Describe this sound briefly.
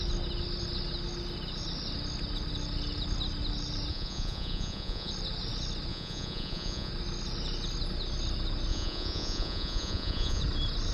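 A steady high-pitched insect chorus pulsing regularly, over the low rumble of a slowly driving vehicle's engine and tyres.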